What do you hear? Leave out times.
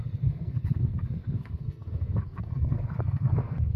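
Low, uneven rumble of a vehicle driving along a forest road.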